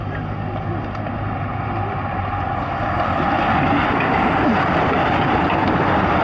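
A bunch of road racing bicycles sweeping past on concrete. A rushing whoosh of tyres and air builds as the pack approaches and holds for the last few seconds, with scattered light clicks.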